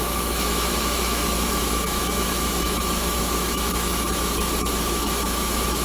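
Bench grinder running free with nothing against the wheel: a steady motor hum and noise with a thin, constant whine.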